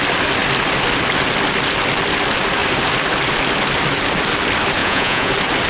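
Creek water running over rocks, a steady even rush with no single splashes standing out.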